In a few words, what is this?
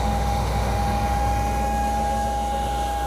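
tractor engine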